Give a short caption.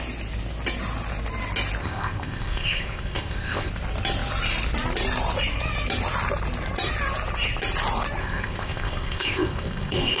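Metal spatula scraping and clanking against an iron kadai as a goat-meat curry is stirred: irregular sharp knocks.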